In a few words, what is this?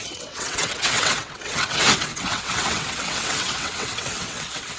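rustling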